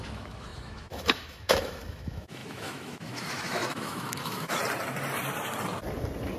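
Skateboard on street asphalt: two sharp clacks of the board less than half a second apart about a second in, then the wheels rolling over rough asphalt for a few seconds.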